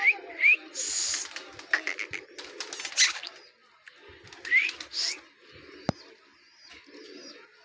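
Alexandrine parakeet calling: short rising squawks and harsh screeches in three clusters, near the start, about three seconds in and about five seconds in. A single sharp click comes about six seconds in.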